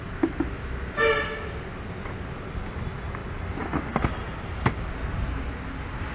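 A car horn toots once, briefly, about a second in. Around it come a few sharp clicks and knocks of the plastic air-filter housing being handled and snapped back into place, over a steady low rumble.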